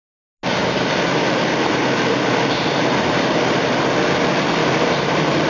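About half a second of dead silence, then a rail track maintenance machine's engine running steadily and loudly, with a strong hiss over it.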